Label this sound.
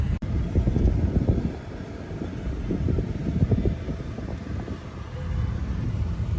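car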